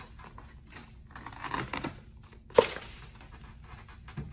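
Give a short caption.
Peel-and-stick ice and water shield membrane rustling and crinkling as it is handled and pressed into a roof valley, with scattered clicks.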